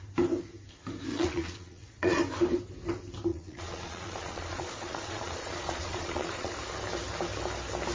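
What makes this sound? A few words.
spatula stirring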